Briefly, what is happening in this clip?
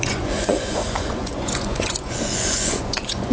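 Close-miked eating of spicy sauced chicken feet by hand.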